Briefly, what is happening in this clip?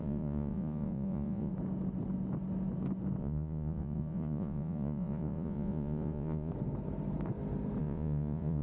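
Kawasaki Ninja 400's parallel-twin engine running at a steady cruising speed under the rider, over a constant rushing noise.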